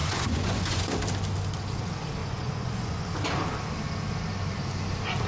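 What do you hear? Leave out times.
Excavator at work, its diesel engine a steady low drone.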